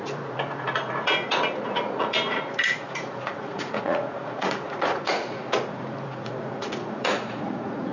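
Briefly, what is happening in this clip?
Metal clanks and clicks as a swing-out hitch bike rack is handled and a Ford E-350 van's rear doors are unlatched and swung open.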